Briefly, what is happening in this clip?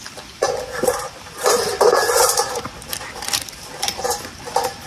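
German Shepherd puppy eating chicken from a stainless steel bowl: irregular bursts of chewing and licking with sharp clicks, separated by quieter pauses.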